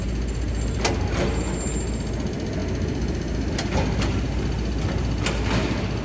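Busy city street ambience: a steady low rumble of traffic, with a few short sharp clicks and knocks scattered through it.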